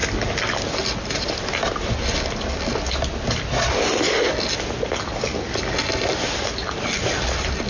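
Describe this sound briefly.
Close-miked eating: chewing and wet mouth sounds of a whipped-cream cake topped with mango cubes, eaten off a plastic fork. Faint small clicks and smacks.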